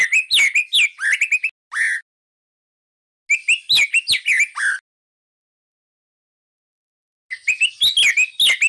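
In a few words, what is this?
white-rumped shama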